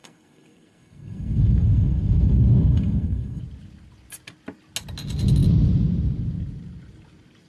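A metal bottle opener prying the cap off a glass beer bottle, heard as a few sharp clicks about four and a half seconds in, then a short metallic clatter as the cap comes free. Two long rumbling gusts of wind on the microphone are the loudest sound.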